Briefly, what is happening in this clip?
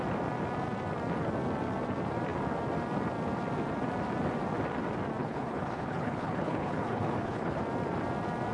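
Parrot Disco fixed-wing drone's electric pusher-propeller motor buzzing steadily in flight.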